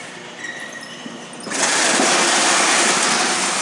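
Case sealer taping a cardboard box: after a quiet first couple of seconds, a loud steady hiss as the packing tape unwinds from the roll and is laid onto the box while the machine drives it through.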